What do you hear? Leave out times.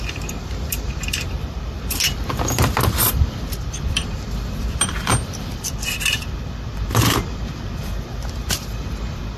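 Loose metal wheel-bearing parts (tapered roller bearings, races and seals) being handled and set down on a workbench: scattered light clinks and clicks.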